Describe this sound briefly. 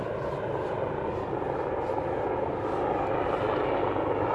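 Aircraft passing over.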